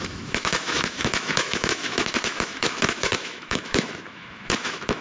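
Firecrackers going off in a rapid, uneven string of about twenty sharp bangs, then a few last scattered bangs near the end.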